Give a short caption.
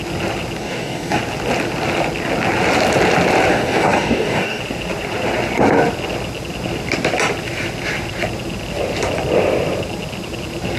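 Rustling and handling of a baby swing's padded fabric seat cover, with scattered light clicks and a few sharper knocks.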